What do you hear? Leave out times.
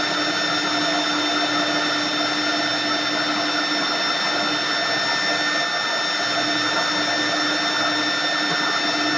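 CNC router spindle carving a wooden column: a steady, high-pitched whine of several tones over the hiss of the cutter in the wood, running without a break.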